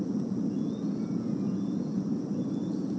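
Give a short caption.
Outdoor evening ambience: a steady high insect drone with short bird chirps scattered through it, over a steady low rumble.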